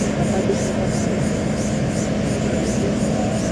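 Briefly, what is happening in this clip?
Distant Boeing 777 jet engines at idle as the airliner taxis on the runway: a steady rumble and hum.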